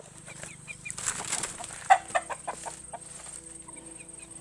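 Native chickens clucking in a run of short clucks, with thin high peeps of chicks scattered through, and a brief rustle of dry leaves a little after a second in.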